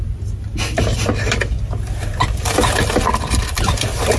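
Crackly rustling and crinkling of plastic, with many small clicks, as a plastic water bottle and wrapped cough drops are handled. It is densest about three seconds in.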